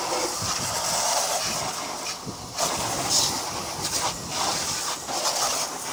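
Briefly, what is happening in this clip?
Garden hose pistol-grip spray nozzle spraying water onto a car's body panels: a steady hiss of spray and splatter.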